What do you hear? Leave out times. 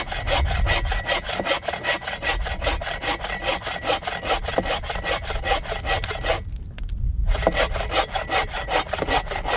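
Metal-framed bow saw cutting through a log, in steady back-and-forth strokes.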